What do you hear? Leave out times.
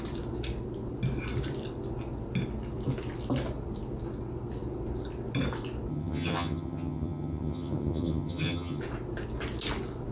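A metal fork clinking against a glass baking dish while twirling spaghetti, about seven short sharp clicks spread out.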